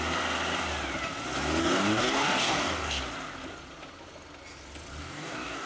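Suzuki Samurai rock crawler's engine revving in bursts as it crawls over boulders, rising in pitch and loudest a little before the middle, then easing off. A single sharp click sounds a little past halfway.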